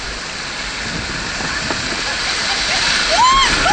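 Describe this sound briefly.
Rushing river water as a kayak runs a small rapid, a steady hiss that grows louder.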